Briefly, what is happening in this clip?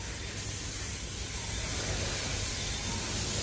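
Steady, even outdoor background hiss, strongest in the high range, over a low steady hum, with no distinct sound standing out.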